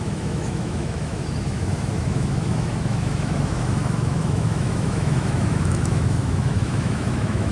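Steady low rumbling noise with no distinct events apart from a faint click about six seconds in.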